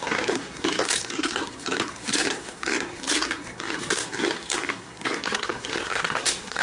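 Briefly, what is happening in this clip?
Goats biting and chewing dry fodder and straw close up.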